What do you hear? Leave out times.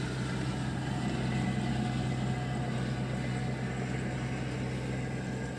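Kubota DC-70 combine harvester's diesel engine running steadily with a constant low hum as the crawler-tracked machine is driven along.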